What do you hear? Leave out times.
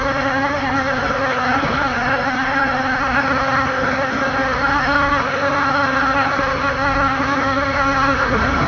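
Walkera Scout X4 quadcopter's four motors and propellers humming steadily, heard from on board the drone.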